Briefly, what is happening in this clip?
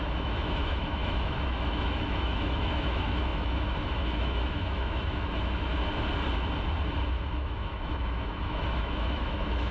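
Motorcycle running at a steady road speed, its engine note mixed with wind noise over a strong deep rumble, even and unchanging.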